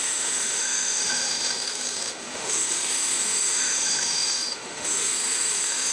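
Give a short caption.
Wooden plate blank spinning on a wood lathe while a hand-held metal turning tool cuts into it, a continuous rasping scrape of wood shavings coming off.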